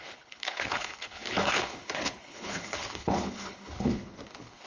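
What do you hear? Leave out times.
Unpacking from a cardboard box: cardboard packing rustling and scraping, plastic wrapping crinkling, and a string of knocks and thunks as a wrapped tubular metal handle frame is lifted out.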